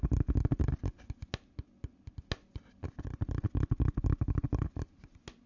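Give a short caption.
Close-miked rhythmic tapping.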